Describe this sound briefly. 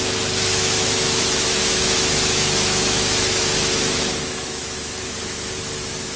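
Steady hiss and electrical hum with no other sound: the background noise of an old film transfer.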